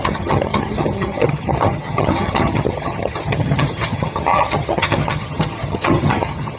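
Sheep eating loose grain from a metal trough: a steady patter of crunching and clicking as they chew and nose through the grain. A short animal call sounds about halfway through.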